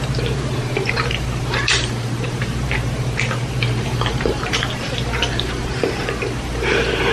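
Close-up mouth sounds of a person sucking and licking her fingers and chewing: scattered wet smacks and small clicks, one sharper click about one and a half seconds in, over a steady low hum.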